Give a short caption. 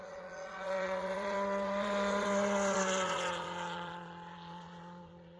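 A BTCC touring car's turbocharged engine passing at racing speed.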